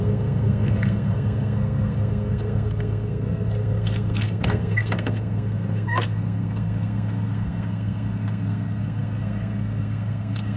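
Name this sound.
engine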